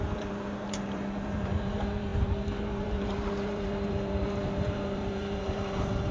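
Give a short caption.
An engine drones at one steady pitch throughout, with no rise or fall.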